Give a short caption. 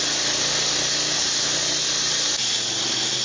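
Engine-driven walk-behind road saw running, its blade cutting into the street surface.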